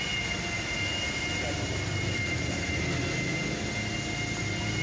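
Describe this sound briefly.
Road traffic.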